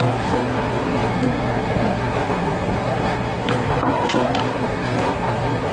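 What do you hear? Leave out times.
A few sharp clicks and taps as hand tools and the opened plastic housing of an angle grinder are handled.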